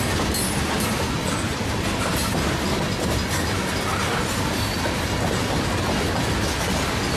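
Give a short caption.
Freight cars of a mixed-freight train rolling past, their wheels clicking over rail joints above a steady rumble.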